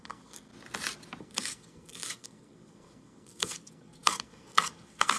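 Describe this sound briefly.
Kitchen knife chopping red and green bell peppers on a cutting board.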